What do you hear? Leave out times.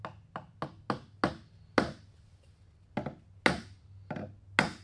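Wooden key wedge being driven into a trestle table's through tenon by repeated strikes. A few scattered knocks.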